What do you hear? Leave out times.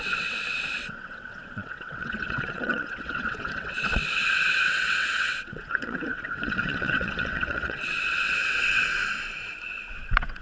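Scuba diver breathing through a regulator underwater, muffled through a waterproof camera housing.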